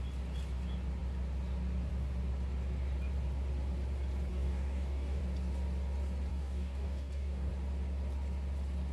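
Steady low background rumble with no distinct event, and a few faint high chirps about half a second in.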